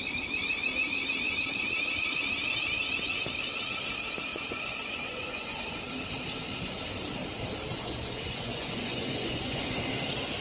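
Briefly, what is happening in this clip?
A South Western Railway Class 450 Desiro electric train pulling out, its traction motors giving a rising, stepped whine as it gathers speed.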